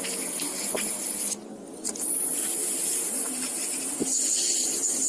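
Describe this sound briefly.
Airbrush spraying orange paint onto masked model car interior parts.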